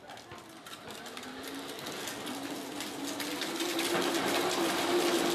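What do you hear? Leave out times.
An engine passing by.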